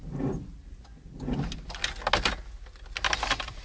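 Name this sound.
car starter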